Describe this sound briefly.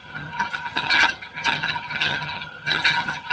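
John Deere 348 square baler with its #42 pan kicker running while baling hay: continuous metallic rattling and clanking over a steady machine whine.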